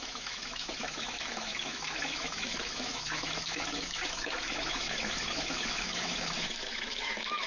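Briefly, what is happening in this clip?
Dense crinkling and rustling of thin plastic bags worn as gloves, with small clicks as hands sort roasted fruit halves in a woven basket.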